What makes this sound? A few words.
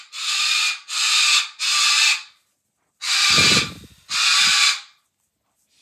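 cockatoo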